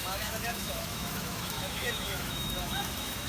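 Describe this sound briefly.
Steady low roar of a street-stall gas burner under an iron wok of stir-frying noodles, with faint voices and traffic in the background.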